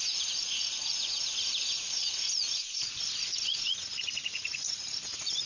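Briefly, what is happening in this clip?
Summer field ambience of insects trilling steadily.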